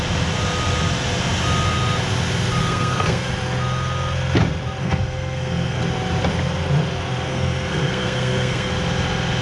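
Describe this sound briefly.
Caterpillar 259 compact track loader's diesel engine running steadily as the machine drives.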